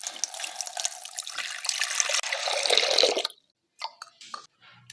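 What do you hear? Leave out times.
A run of knocks and clatters from kitchen handling.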